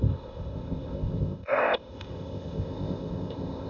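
Wind buffeting the microphone as a steady low rumble. Just before halfway it is broken by a brief gap and a short hiss of noise.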